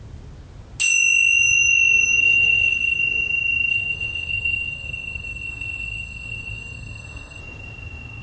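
A small bell-like chime struck once about half a second in, ringing a single clear high tone that fades slowly over several seconds.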